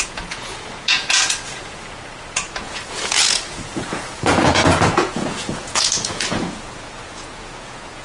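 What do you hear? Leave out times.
Ratcheting torque wrench tightening small M6 bolts on the bottom end of a BMW M52 engine block to about 10 Nm, one bolt after another: short runs of ratchet clicks and sharp metallic clicks.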